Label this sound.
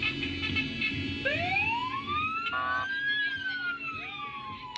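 siren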